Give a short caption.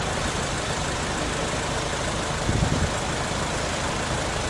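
Steady background noise with a few scattered low knocks.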